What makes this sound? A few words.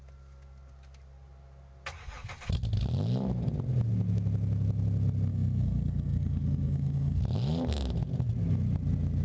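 car exhaust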